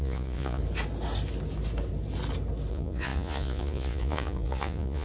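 Paper banknotes being handled: soft, irregular rustling and crinkling as bills are slid into a plastic binder envelope and pulled from a cash tray.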